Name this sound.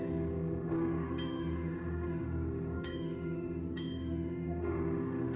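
gong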